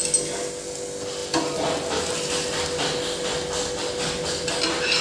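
A dosa sizzling on a hot flat griddle (tawa) while a metal spatula scrapes under it and folds it over, with a few light scrapes and taps under half a second in and a sharper one about one and a half seconds in.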